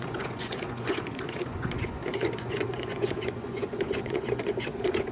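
Handling noise of a Planet Eclipse Geo 2.1 paintball marker being picked up and moved about: irregular small clicks, knocks and rattles, over a faint steady hum.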